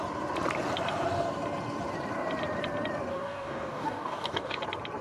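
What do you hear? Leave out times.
Sur-Ron X electric dirt bike running, its motor and chain drive whining in tones that rise and fall with speed, over tyre and wind noise.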